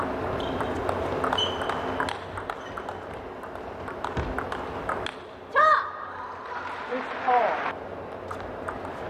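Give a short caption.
Table tennis rallies: the ball clicks back and forth off the rackets and the table over the steady noise of a crowded hall.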